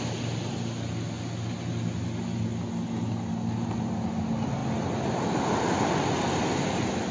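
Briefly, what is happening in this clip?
Small waves washing onto a sandy beach.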